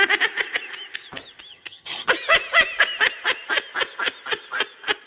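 Loud, hearty human laughter in quick repeated 'ha-ha' bursts, easing briefly about two seconds in before starting up again.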